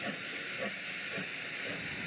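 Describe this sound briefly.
GWR 5600 class 0-6-2T steam tank locomotive No. 5643 working slowly with a train.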